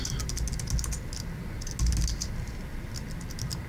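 Typing on a computer keyboard: quick keystrokes in short runs, with one heavier knock about halfway through.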